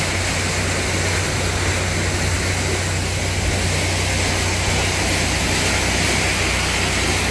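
Narrowboat's diesel engine idling steadily with a low hum, under an even rushing noise.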